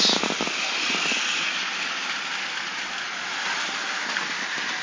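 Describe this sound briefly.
Battery-powered Plarail toy trains running on plastic track.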